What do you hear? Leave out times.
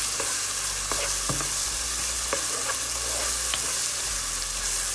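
Sliced onions and ginger-garlic paste sizzling in hot oil and ghee in a nonstick pot, stirred with a wooden spatula that gives scattered light taps and scrapes against the pot. The paste is being sautéed to cook off its raw smell.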